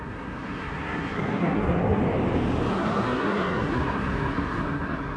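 Jet engines of a twin-engine airliner running on the runway, a steady rush that swells to a peak about two to three seconds in and then eases a little.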